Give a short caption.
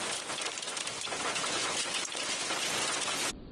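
Hailstones pelting ground already covered in hail: a dense patter of many small impacts with sharp individual clicks.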